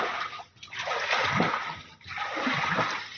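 Splashing in deep floodwater as a person wades chest-deep and sweeps their arms through it, in three surges about a second apart.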